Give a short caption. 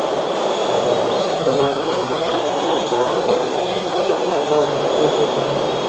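Steady rushing noise with no change in level, with a faint thin high whine held above it.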